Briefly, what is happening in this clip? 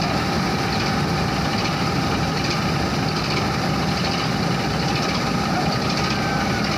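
Combine harvester's engine and unloading auger running steadily while threshed rice grain is discharged into a trailer: a constant mechanical din with a low rumble and a few steady whining tones.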